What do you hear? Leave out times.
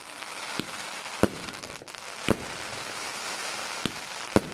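Consumer firework battery (cake) firing in sequence.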